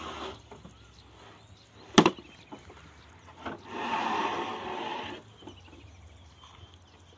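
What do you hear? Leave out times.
Corrugated fibre-cement roof sheets being handled.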